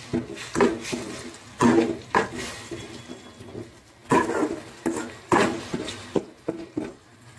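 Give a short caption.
A steel spoon scraping and knocking against a metal pan in uneven strokes, as a thick tomato and green chilli chutney is stirred while it fries.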